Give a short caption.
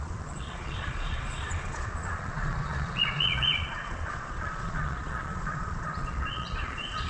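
Songbirds chirping and trilling at dawn, with wild turkeys gobbling in the distance.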